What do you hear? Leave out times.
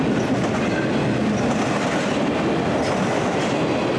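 Double-stack intermodal well cars rolling past at speed: a loud, steady rumble of steel wheels on rail, with regular clicks as the trucks pass over joints.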